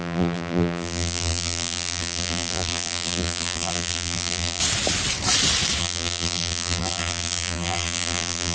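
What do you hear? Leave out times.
Sausages frying in a pan over a campfire: a steady hiss full of fine pops and crackles.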